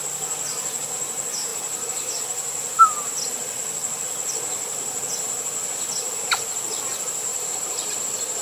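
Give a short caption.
Crickets droning steadily at a high pitch, with faint regular ticks. A few short falling chirps come through at intervals, and sharp clicks break in now and then, louder than the insects.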